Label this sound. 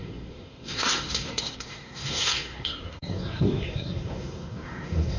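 dishes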